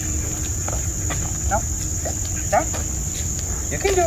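Steady high-pitched chorus of insects in the woods, unbroken throughout, over a low background rumble, with a couple of short faint chirps near the middle.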